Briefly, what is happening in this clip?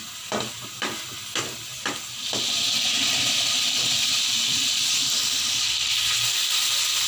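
Ground pork frying in a metal wok, stirred and scraped with a wooden spatula that knocks against the pan again and again.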